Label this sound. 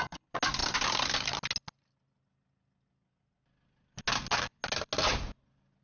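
crushing plastic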